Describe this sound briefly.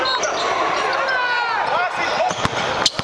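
Live gym sound of a basketball game: players and spectators calling and talking over one another, the ball bouncing on the hardwood, and sneakers briefly squeaking on the court.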